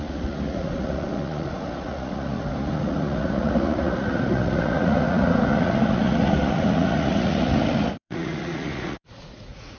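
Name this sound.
engine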